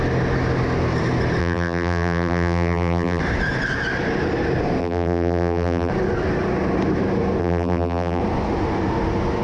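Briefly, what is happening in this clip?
Go-kart engine running hard in a race.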